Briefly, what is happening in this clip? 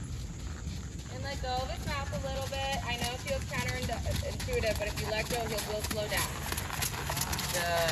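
Hoofbeats of ponies moving at the walk and trot over a sand arena, with voices talking further off.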